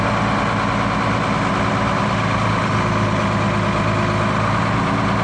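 Boat straddle carrier's engine running steadily, stepping up slightly in loudness at the start and then holding, as the machine's forward and reverse drive is tested.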